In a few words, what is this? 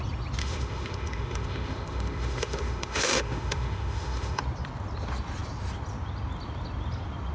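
plastic toy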